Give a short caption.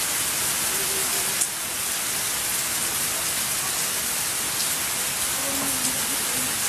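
Heavy tropical rain pouring steadily onto garden foliage and a wet tiled patio, a dense, even hiss of falling water.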